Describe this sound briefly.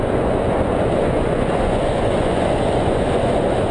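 Steady rush of wind on a microphone mounted on a hang glider's wing in flight: a loud, even noise that never lets up.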